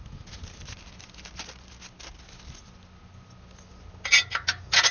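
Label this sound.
metal parts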